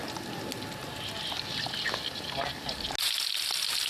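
Hot oil in a steel wok over a wood fire, hissing quietly with scattered pops and crackles. About three seconds in it changes abruptly to loud, dense sizzling as a batch of snails goes into the hot oil.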